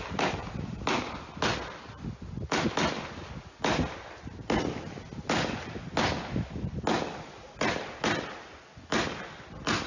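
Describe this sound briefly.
A fireworks battery (Röder Kometenschauer Grün) firing comets one after another.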